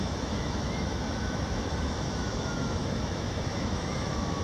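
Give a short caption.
Steady low outdoor roar with no change in level, broken by a few faint short chirps.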